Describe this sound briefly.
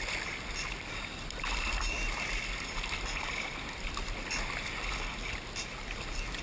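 Kayak paddle strokes, the blades dipping and splashing in calm sea water, with water washing along the hull.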